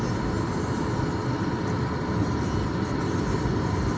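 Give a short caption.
Steady rumble of a car's engine and tyres heard from inside the cabin as it moves slowly, with faint voices now and then.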